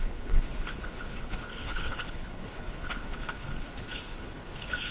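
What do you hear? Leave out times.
Plastic bucket being dipped into a creek and filled with water.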